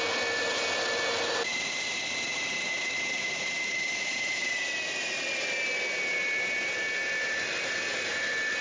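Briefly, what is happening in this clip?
Fighter jet engines whining steadily, a dense rush with several high whistling turbine tones.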